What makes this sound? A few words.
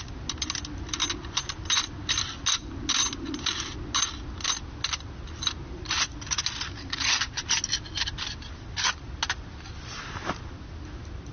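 buck saw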